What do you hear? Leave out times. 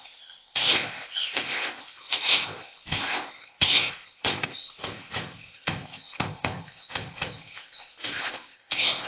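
A spatula stirring and scraping pieces of liver around a karahi as the spiced tomato masala sizzles and fries. A few slow sweeps come first.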